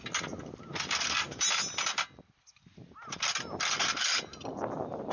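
Metal tent pegs clattering and rattling against each other in a metal case as they are handled, with a bright metallic ring, in two bouts with a short pause about halfway.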